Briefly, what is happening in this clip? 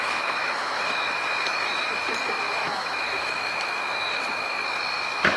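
Night chorus of steady high-pitched trills at two pitches, each breaking off briefly now and then over a soft background hiss.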